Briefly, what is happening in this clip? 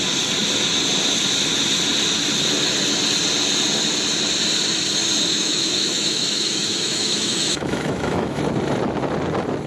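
UH-72 Lakota helicopter running with its rotor turning.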